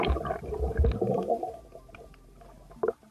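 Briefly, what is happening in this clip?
Muffled sounds of water around an action camera as it goes under the sea and is moved about: churning water and gurgling bubbles in uneven bursts, with a few sharp knocks.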